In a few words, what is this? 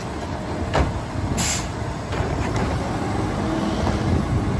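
garbage truck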